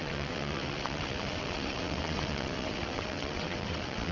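Heavy downpour pelting wet brick paving and standing water: a steady hiss of rain with scattered sharp drop splashes.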